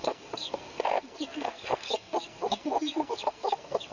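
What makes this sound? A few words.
chicken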